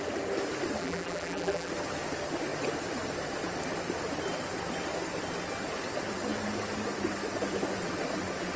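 Steady rushing of river water flowing out through a stone culvert, an even unbroken wash of water noise.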